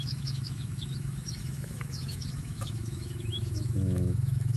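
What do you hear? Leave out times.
Small birds chirping over and over in the background, with a steady low hum underneath and a couple of short rising squeaks.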